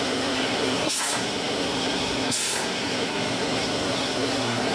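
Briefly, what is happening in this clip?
An air compressor runs steadily while a pneumatic can crusher cycles.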